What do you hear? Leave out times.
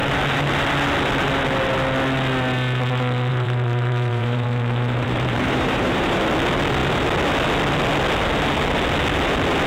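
Engine of a radio-controlled Nexstar model airplane running at speed, heard from a camera on board, under loud wind rush on the microphone.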